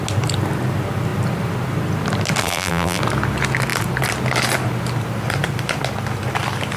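Plastic ice-cream wrapper crinkling as it is pulled open by hand: a string of short crackles, the loudest about two and a half seconds in.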